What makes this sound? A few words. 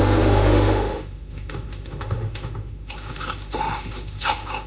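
coffee machine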